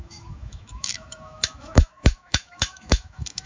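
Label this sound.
ratchet wrench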